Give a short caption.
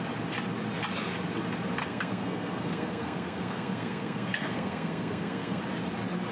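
Food sizzling on the heat in a restaurant kitchen, over a steady hum, with occasional short clinks.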